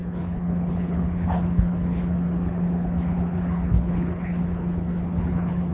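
Steady low electrical hum with a faint, thin high-pitched whine: the recording's background noise, with no speech.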